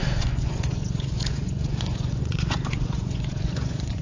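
A wet cast net and its catch being handled: scattered small clicks, scrapes and splashes over a steady low hum.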